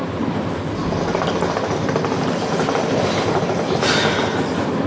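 Hookah (argileh) bubbling as smoke is drawn through its water-filled glass base: a steady, rapid gurgle.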